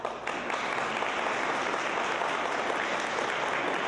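Audience applauding: a few single claps at first, then steady clapping from the whole crowd.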